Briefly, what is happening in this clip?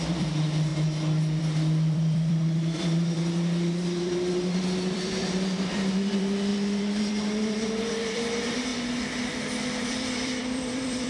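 Jet engines of Blue Angels F/A-18 Hornets starting on the ramp.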